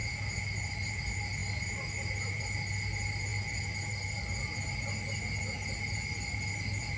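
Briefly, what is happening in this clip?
Steady chorus of insects, several trilling at once at different pitches, the highest ones finely pulsing, with a low steady rumble underneath.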